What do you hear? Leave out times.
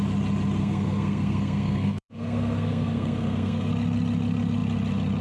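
Lamborghini Huracán's V10 engine idling steadily.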